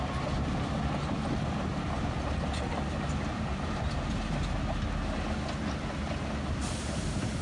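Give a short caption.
Diesel engine of heavy earthmoving machinery running steadily under load, its pitch shifting now and then.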